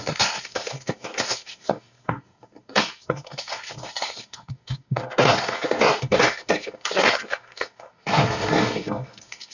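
Foil trading-card packs being handled and torn open by hand: irregular bursts of crinkling and rustling wrapper, with brief pauses.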